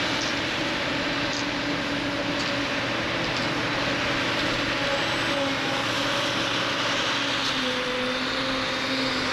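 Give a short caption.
Forage-harvesting machinery, the Claas Jaguar 940 forage harvester and its tractors, running steadily under load in the field: a constant engine drone with a held whine.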